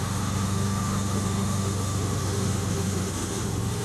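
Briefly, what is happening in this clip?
Ferrari 95RS tractor's Lombardini 40 hp diesel engine running steadily while driving a rear-mounted rotary brush cutter through tall grass and reeds, over the hiss of the cutter.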